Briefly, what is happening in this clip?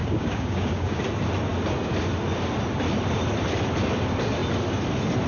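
Freight train cars, mostly covered hoppers, rolling steadily past: a continuous rumble of steel wheels on rail with rapid clicking as the wheels cross rail joints.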